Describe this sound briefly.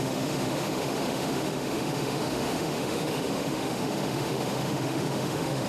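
Propeller aircraft's engine and propeller running steadily, a constant loud drone that holds the same pitch throughout.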